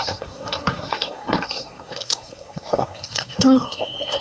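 A person chewing a mouthful of rice and curry eaten by hand, with soft, scattered mouth smacks and clicks.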